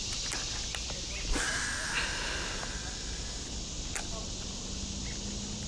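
Insects buzzing steadily in summer vegetation, with a few sharp clicks scattered through, the loudest about four seconds in.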